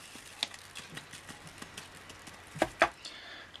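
Light taps and knocks of a decorated MDF heart being tapped to shake excess glass glitter off into a plastic tray, with the loudest knock near three seconds in.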